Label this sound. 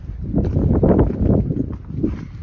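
wind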